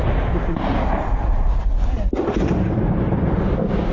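Heavy gunfire and explosions at close range, loud and continuous, with one heavier blast a little over two seconds in.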